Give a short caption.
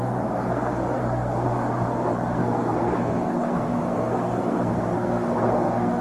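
Steady rushing of a wide river's current, over a low, steady hum.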